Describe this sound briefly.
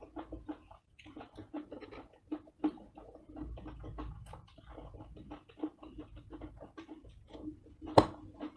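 Close-miked eating: chewing and slurping of hakka noodles and fried rice, with many small clicks of steel forks against steel plates.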